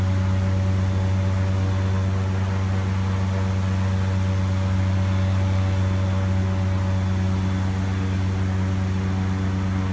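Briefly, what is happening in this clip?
Airboat engine and propeller running at a steady cruise: a loud, unbroken drone with a strong low hum.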